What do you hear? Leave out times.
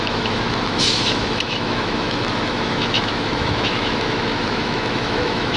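Steady drone of fire apparatus engines running at the fire scene.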